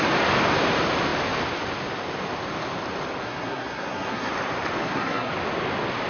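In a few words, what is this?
ocean waves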